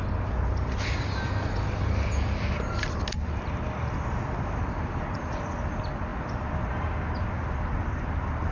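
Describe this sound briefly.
Low, steady outdoor background rumble.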